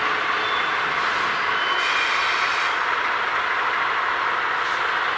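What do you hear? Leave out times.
DD51 diesel locomotive running steadily as it shunts at walking pace.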